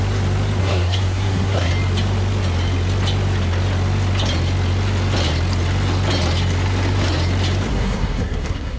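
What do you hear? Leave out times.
Tractor engine running steadily under load as it drives a Massey Ferguson small square baler picking up hay, with repeated clacks and clatter from the baler's working parts.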